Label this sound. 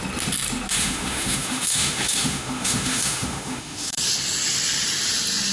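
craft knife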